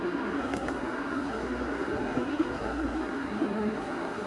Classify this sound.
Sound effects > Vehicles